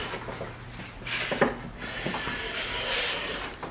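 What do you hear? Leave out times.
Block plane shaving a wooden board: a few strokes, each a brief scraping swish, with light knocks of the plane on the wood between strokes.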